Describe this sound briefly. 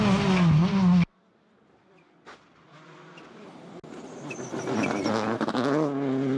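Rally car engines at high revs on a tarmac stage.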